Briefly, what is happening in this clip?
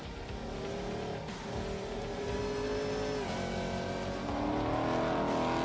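Shelby Super Snake Mustang's supercharged V8 accelerating hard, its pitch rising again and again as it revs up through the gears, dropping back at each shift.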